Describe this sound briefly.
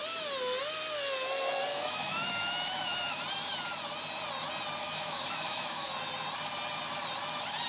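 Die grinder spinning a 3M Roloc Bristle disc against a car's bare steel body panel, scrubbing off paint and rust.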